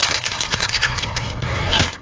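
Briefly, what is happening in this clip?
Car tyre slowly rolling over and crushing plastic objects: children's plastic tumblers and squeeze bottles of slime.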